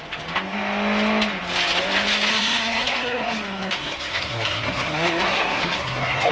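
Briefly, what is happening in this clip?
Group H rally car's engine heard from inside the cabin, held at high revs along a gravel stage and dropping sharply and climbing back several times on lifts and gear changes, over a steady hiss of gravel under the tyres.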